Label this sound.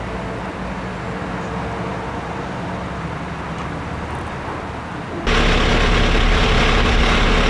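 siren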